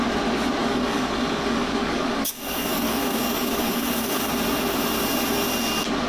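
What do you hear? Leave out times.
TIG welding arc on a steel exhaust piece: a steady hum and hiss.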